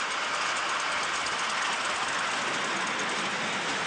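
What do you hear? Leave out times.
Ride-on miniature live steam locomotive and its passenger cars running past close by.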